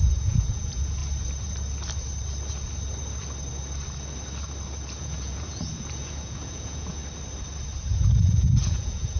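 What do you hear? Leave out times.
Steady, high-pitched drone of insects.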